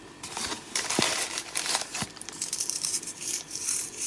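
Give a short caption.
A cardboard box of sea salt flakes being handled over a mixing bowl.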